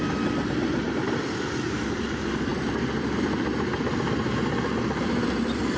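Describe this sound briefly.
Diesel engine of a Shantui crawler bulldozer running steadily while pushing sand.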